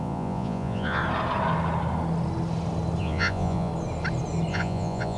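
Wild turkey gobbling faintly about half a second in, a single rattling gobble lasting about a second, followed near the end by a string of short, sharp bird calls.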